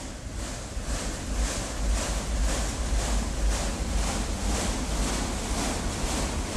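Freight train's autorack cars rolling past close by: a steady rushing roar of steel wheels on rail with a deep rumble, pulsing about twice a second, a little louder from about a second in.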